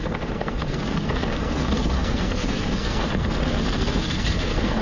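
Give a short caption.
Wind buffeting the camera microphone along with the tyre and trail rumble of a mountain bike being ridden, a steady loud noise.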